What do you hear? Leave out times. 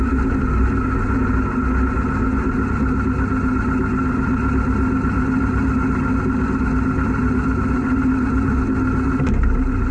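A 2012 Yamaha 950 cruiser's V-twin engine running steadily while riding at road speed, heard close up from the crash bar with a heavy low rumble.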